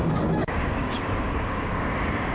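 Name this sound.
bird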